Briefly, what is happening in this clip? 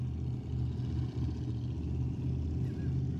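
Cigarette-style offshore powerboat's engines running at speed with a deep, pulsing rumble.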